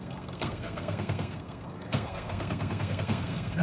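Indistinct background voices of onlookers over a steady low hum, with a man's voice starting at the very end.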